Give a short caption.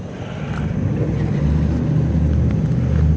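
A passing motor vehicle's engine.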